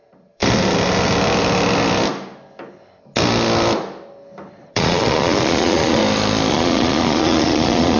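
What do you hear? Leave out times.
Steck Skin Zipper air hammer hammering the flange of a new steel door skin, folding it over to 45 degrees as the first stage of hemming it onto the door shell. It runs in bursts.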